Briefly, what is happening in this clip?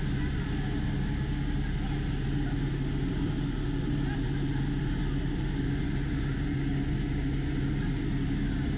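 Helicopter's engine and rotor drone heard from on board, loud and steady throughout with a strong low hum.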